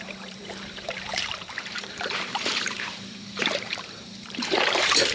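Small flathead catfish splashing and thrashing in shallow water as it is drawn in to the bank. The splashes come in several short bursts, the loudest near the end.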